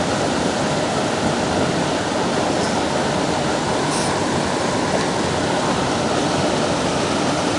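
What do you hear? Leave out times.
Steady rush of water pouring through a spillway.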